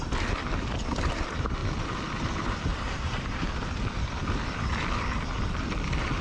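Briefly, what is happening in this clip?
Wind buffeting the microphone of a handlebar-mounted camera on a mountain bike, over the steady noise of its tyres rolling on a dirt trail, with scattered clicks and rattles from the bike.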